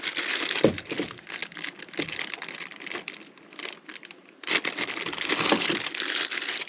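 Plastic packaging crinkling as the hardware for a swivel trailer jack is unwrapped, with metal mounting parts clinking against each other. There are a few sharp clicks in the first half and a longer spell of crinkling near the end.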